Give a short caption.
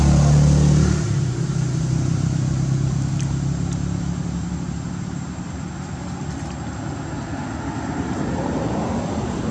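A motor vehicle's engine passing by.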